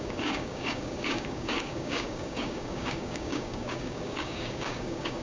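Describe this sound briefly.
Mouth chewing a crisp roasted black rice cracker.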